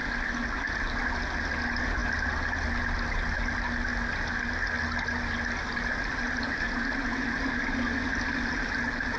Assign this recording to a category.
Soundscapes > Nature